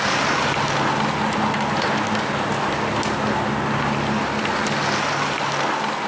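Steady hiss of road and wind noise from a moving car, with a low engine hum underneath and a few faint scattered clicks.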